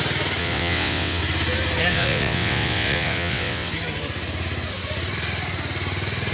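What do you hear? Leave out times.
Motorcycle engine running steadily while riding, with brief dips in level.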